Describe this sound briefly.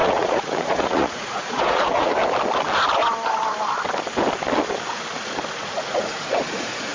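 Farm tractor's diesel engine running steadily while it works the flooded paddy.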